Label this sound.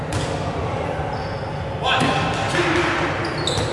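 dodgeball game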